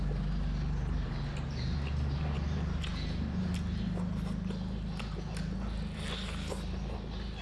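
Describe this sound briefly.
Close-up eating sounds: a person chewing rice and chicken with wet mouth clicks and lip smacks, many short irregular clicks throughout.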